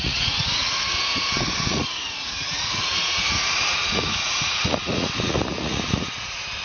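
Electric drill spinning an 800-grit sanding disc against a plastic headlight lens during headlight restoration: a steady motor whine whose pitch dips and rises as the speed changes, over the hiss of the sandpaper.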